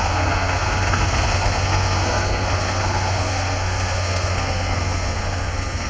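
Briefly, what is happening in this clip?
Crawler bulldozer's diesel engine running steadily as the dozer works and pushes soil, with a deep hum.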